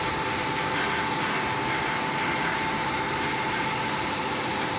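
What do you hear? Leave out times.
Wood-Mizer WM3500 industrial band sawmill running, its band blade sawing through a log with a steady machine noise.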